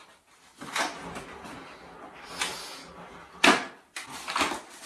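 Flour being measured out with a small metal measuring cup from a plastic bag over a steel mixing bowl: rustling and scraping, then a sharp metallic clank about two-thirds of the way through as the cup is set down, and a lighter knock just after.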